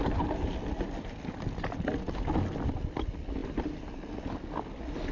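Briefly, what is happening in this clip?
Wind buffeting the action camera's microphone as a mountain bike rolls down a rocky dirt singletrack, with tyre noise and the bike rattling over bumps.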